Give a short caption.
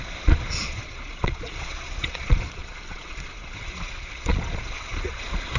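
Sea water rushing and spraying over a person riding prone on a board at speed, with irregular hard thumps and slaps as water and board hit the surface.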